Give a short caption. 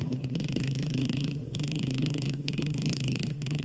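Motorcycle engines running under load as sack-laden bikes are ridden and pushed through deep mud.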